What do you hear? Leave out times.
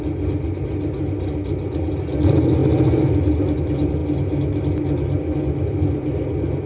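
Drag race car's engine running throughout, heard from the hood.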